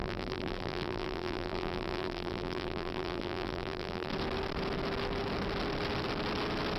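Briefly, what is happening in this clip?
A Yamaha FZR400 inline-four racing motorcycle engine held at steady high revs under load, heard from a camera mounted on the bike, with heavy wind rush over the microphone.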